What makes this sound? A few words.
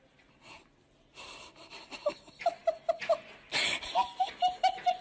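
laughter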